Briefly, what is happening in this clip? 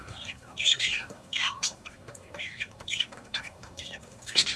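Budgerigar making short, sharp, high-pitched chirps and squawks at irregular intervals, a few of them louder and longer, with scratchy sounds in the seed of its wooden nest box.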